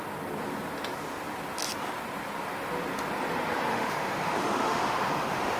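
Steady background noise, swelling a little about three and a half to four and a half seconds in, with a few faint clicks.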